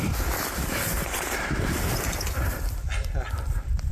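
Footsteps trudging through deep fresh snow: irregular crunching thuds, with clothing rubbing close to the microphone.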